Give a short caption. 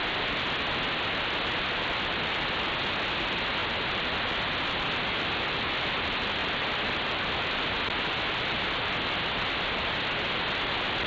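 Steady, loud rush of wind noise on a motorcycle-mounted action camera's microphone at motorway speed, with no engine note standing out.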